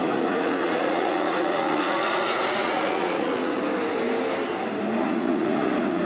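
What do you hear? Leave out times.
Several 410 winged sprint cars' V8 engines at racing speed, their pitch rising and falling as they run through the turns and down the straights.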